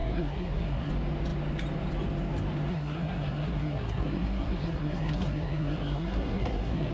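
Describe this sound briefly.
Airbus A321 cabin noise while taxiing: the jet engines running at low taxi power, a steady drone with several constant hum tones, heard inside the cabin.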